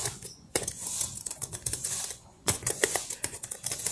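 Keys of a Samsung laptop keyboard being pressed in irregular clicks, one louder than the rest about two and a half seconds in.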